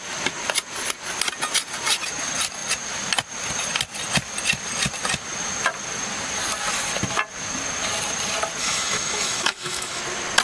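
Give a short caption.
Repeated sharp knocks.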